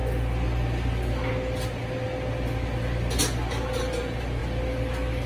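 Steady low machine hum with a faint steady whine above it, and a few light clicks, the loudest a sharp click about three and a half seconds in.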